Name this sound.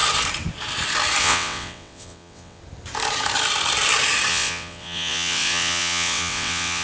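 RC car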